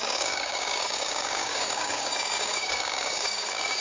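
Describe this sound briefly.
Immersion blender with a whisk attachment whipping cream in a tall plastic beaker.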